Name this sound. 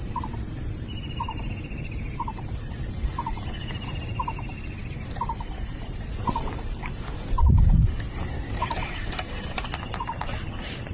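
insects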